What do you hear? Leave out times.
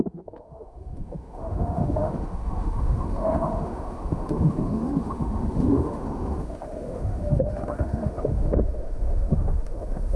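Muffled underwater rumble and sloshing picked up by a submerged camera, water moving against the camera with gurgles and irregular surges.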